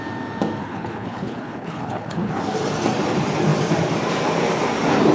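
ThyssenKrupp hydraulic elevator running after a floor button is pressed: a click about half a second in, then a steady mechanical rumble that grows louder from about two and a half seconds in as the car gets under way.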